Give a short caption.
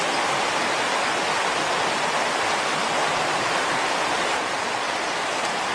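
Steady rush of a shallow stream's water running over its bed.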